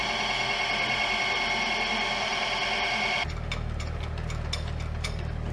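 Electric pipe threading machine running with a steady whine. About three and a half seconds in the sound cuts to a low hum with a run of sharp clicks, two or three a second.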